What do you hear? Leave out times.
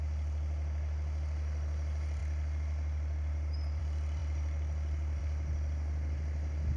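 Steady low engine-like hum that does not change in level or pitch.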